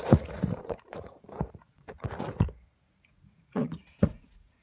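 Handling noise on a phone's microphone: rubbing, scraping and clicking as the phone is gripped and moved for about three seconds, then two knocks about three and a half seconds in as it is set in place.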